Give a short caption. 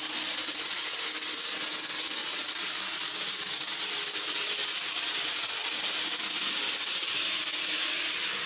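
A steady high hiss from N-scale model trains running on the layout's track.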